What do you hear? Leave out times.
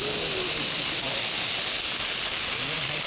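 VEX robot's motors and plastic tread conveyor belt running, a steady hiss-like whir with no distinct beats.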